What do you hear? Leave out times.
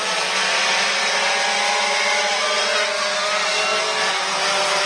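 A pack of two-stroke racing go-karts running at speed, many engines overlapping in wavering whines whose pitches rise and fall as the karts come past and pull away.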